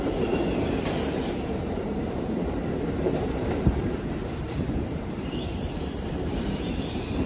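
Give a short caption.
R68 New York City subway train pulling into the station.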